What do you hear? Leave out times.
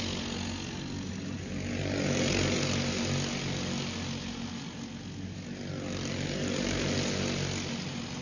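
An engine running steadily.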